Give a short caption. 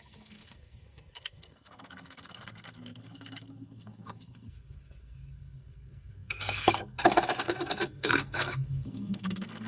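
Rasping, rubbing hand-tool strokes on a square steel tube clamped in a bench vise, coming in several separate spells.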